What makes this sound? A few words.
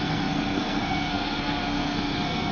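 diesel train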